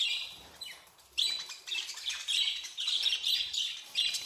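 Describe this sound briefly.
A crowd of budgerigars packed in a carrier crate calling all at once: a loud, dense chatter of high-pitched chirps and screeches that swells and dips in waves.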